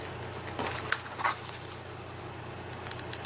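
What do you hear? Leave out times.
Hands rustling and clicking against paper craft materials and trims.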